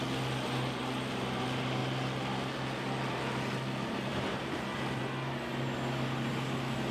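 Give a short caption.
Engines of several combine harvesters running together in a steady, continuous drone.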